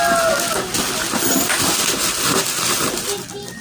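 A rooster's crow trailing off about half a second in, followed by the rustle and crinkle of plastic bubble-wrap packaging being handled.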